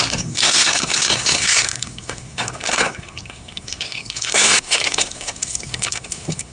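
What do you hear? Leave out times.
Dry bamboo strips rustling and clacking as they are handled by hand, in irregular scratchy bursts with sharp clicks.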